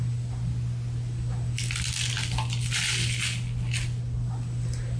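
Table salt pouring from a canister's spout into a measuring spoon, a dense grainy patter about one and a half seconds in that lasts a second and a half, with a few light ticks around it. A steady low electrical hum sits beneath.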